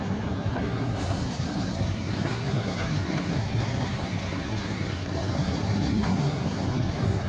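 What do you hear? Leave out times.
Diesel engine of a heavy dump truck loaded with rubbish, running steadily while the truck is bogged down in soft soil and refuse.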